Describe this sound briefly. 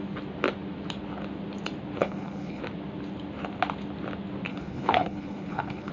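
Dry baked clay being bitten and chewed close to a microphone.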